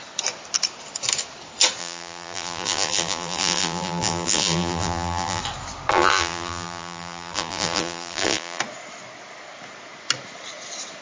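Scattered small clicks and taps of a circuit board and its plastic and metal mounting parts being handled and seated back in a VCR's front panel. A faint low hum runs through the middle and cuts off suddenly a little before eight and a half seconds in.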